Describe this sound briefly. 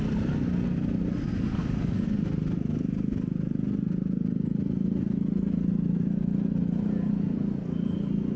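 Street traffic.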